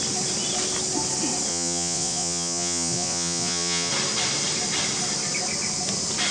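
Steady high-pitched drone of insects, with faint scattered ticks and rustles.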